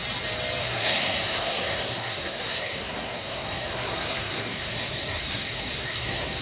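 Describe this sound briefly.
Holztek CNC running-blade panel saw at work, a steady motor whine over machine noise.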